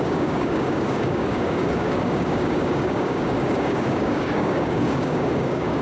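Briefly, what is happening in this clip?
Freight train rolling on the rails with a steady rumble.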